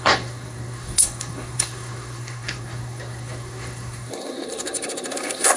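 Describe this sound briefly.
Scattered metallic clinks and taps from metal parts and tools being handled while a wheel hub is refitted, a few with a short high ring.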